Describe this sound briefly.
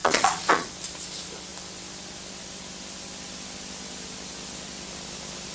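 Table tennis ball clicking off bats and the table as a serve is played and returned.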